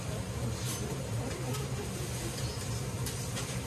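Steady low hum of a restaurant teppan griddle station and its kitchen ventilation, with a faint sizzle. Over it come a few light metal clicks of a spatula on the steel griddle plate.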